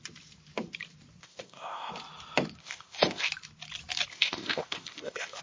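Water sloshing and splashing at the boat's side as a Goliath grouper, held by a lip gripper, moves its head in the water while being released. It comes as a string of short, irregular splashes.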